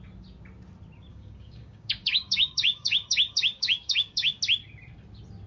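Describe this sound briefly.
Bar-winged prinia (ciblek) singing.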